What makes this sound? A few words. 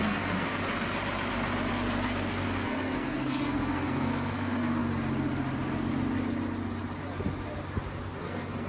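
vehicle engine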